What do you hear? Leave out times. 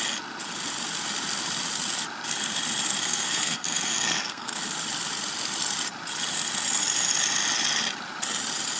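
Wood lathe running while a gouge cuts into a spinning laminated wood blank: a steady rough cutting noise over the motor's hum.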